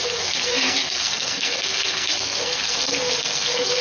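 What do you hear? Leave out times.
Seer fish steaks shallow-frying in oil on a black iron tawa: a steady sizzle full of fine crackles.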